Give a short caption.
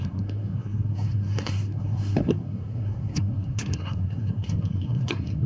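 Close handling noise as a plastic Pine Sol bottle rig is picked up and moved on the grass near the microphone. A sharp click comes first.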